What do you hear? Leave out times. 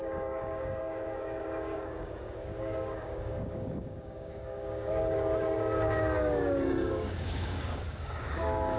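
Amtrak passenger train sounding its horn in three blasts as it approaches at speed.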